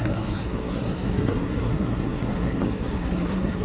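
Steady low rumble of wind buffeting the camera microphone, with a few light clicks at the very start as the rod and spinning reel are handled after the cast.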